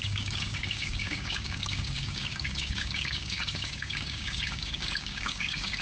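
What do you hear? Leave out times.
Batter-coated meat-stuffed chilies deep-frying in a wok of hot oil.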